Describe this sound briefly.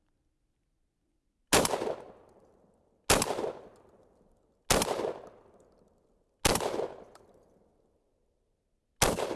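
Five shots from an Emperor Arms Mogul Ultra gas-operated semi-automatic 12 gauge shotgun.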